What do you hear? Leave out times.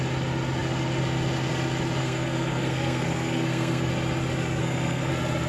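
John Deere 1025R compact tractor's three-cylinder diesel running steadily under load, driving an offset flail mower through tall grass.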